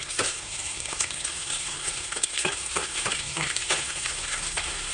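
Small tilapia deep-frying in hot oil in a pan: a steady sizzle with frequent sharp crackles and pops.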